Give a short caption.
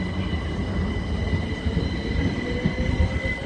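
Class 377 Electrostar electric multiple unit pulling away, its traction motor whine rising steadily in pitch as it gathers speed over a low rumble from the wheels on the track. A few steady high tones sit above it.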